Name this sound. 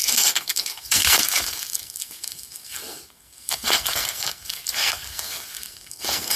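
rustling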